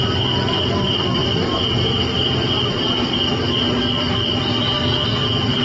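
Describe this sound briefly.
A cricket chirping steadily, a faint high pulsing trill that runs on without a break, over a low background hum.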